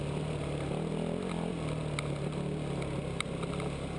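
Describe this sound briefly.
2006 Yamaha WR250F dirt bike's single-cylinder four-stroke engine running under way at a fairly even pitch.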